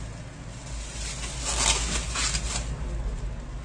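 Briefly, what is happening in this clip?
Dried corn cobs being handled and stacked on a stone countertop.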